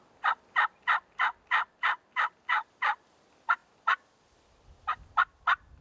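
Turkey yelping: runs of short, evenly spaced yelps, about three a second, a long run of nine, then shorter runs of two, three and four.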